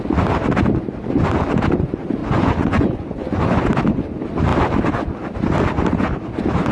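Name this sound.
wind noise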